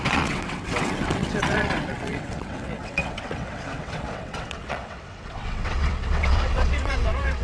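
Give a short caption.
Indistinct voices of onlookers talking and calling out.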